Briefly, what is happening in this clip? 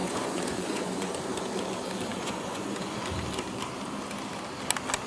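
HO gauge model train, an EF81 electric locomotive hauling coaches, running on sectional track.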